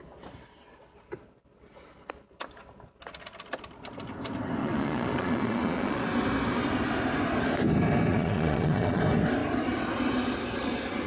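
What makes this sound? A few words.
car blower fan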